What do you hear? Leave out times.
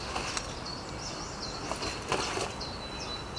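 Small songbirds chirping in the trees, a steady string of short high notes.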